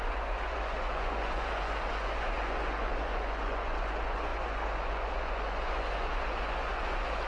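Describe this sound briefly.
Small sea waves breaking and washing up the shallow sandy shore, a steady rushing hiss with wind, over a constant low rumble.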